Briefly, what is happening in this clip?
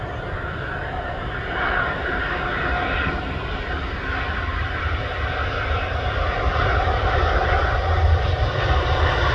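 Jet engines of a Malaysia Airlines Airbus A350 landing: a steady jet roar with a whine on top, growing steadily louder as the airliner flares over the runway and rolls out past.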